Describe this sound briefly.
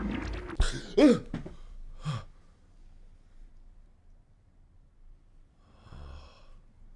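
A man's breathing.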